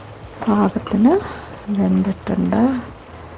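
A woman speaking a few short phrases, over the quieter sound of a steel ladle stirring a thick curry in a pan.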